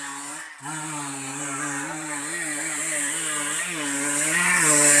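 Trail motorcycle engine revving as it climbs a steep dirt hill, its pitch wavering up and down with the throttle and getting louder toward the end as the bike comes closer.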